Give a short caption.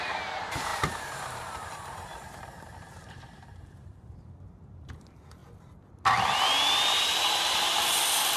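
Bosch circular saw cutting aluminum angle.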